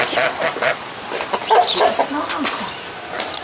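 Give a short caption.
Domestic poultry clucking and calling faintly in short scattered calls.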